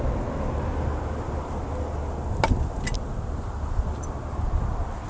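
A steady low mechanical rumble, with two short sharp clicks a little before the middle.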